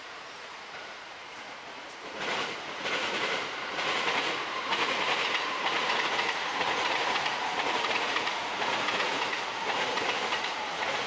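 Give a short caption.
A train passing, its wheels clacking rhythmically over rail joints.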